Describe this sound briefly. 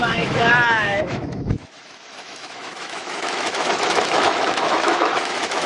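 Automatic drive-through car wash heard from inside the car: a loud, steady rush of water spray and washing on the body and windshield.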